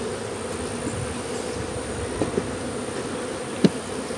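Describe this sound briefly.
Honey bees buzzing steadily over an open hive, an even hum.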